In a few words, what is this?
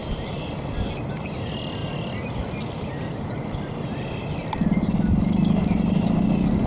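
wild turkey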